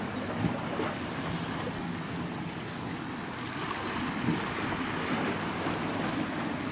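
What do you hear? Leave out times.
Outboard-powered patrol boats running at speed through choppy water: a steady engine drone under splashing spray and wind on the microphone, with a few sudden thumps.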